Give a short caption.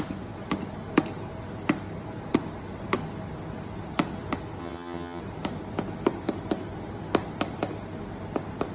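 Freshly poured polyurethane foam crackling as it rises and cures: scattered sharp clicks and pops, some in quick little runs, over a steady low background hum.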